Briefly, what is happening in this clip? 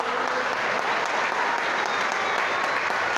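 A church congregation applauding, many hands clapping steadily.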